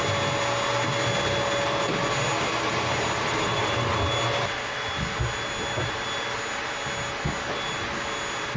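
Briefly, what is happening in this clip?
A vacuum cleaner running in the background.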